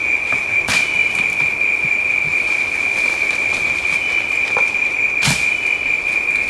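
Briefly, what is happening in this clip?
A steady, high-pitched drone of rainforest insects throughout.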